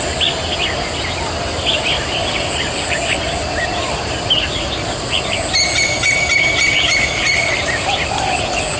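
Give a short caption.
Rural outdoor ambience: birds chirping here and there over a steady high-pitched insect drone.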